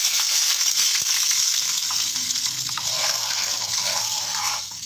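Water poured into a hot frying pan of oil and cumin seeds, hissing and sputtering loudly as it hits the hot oil, then easing off near the end.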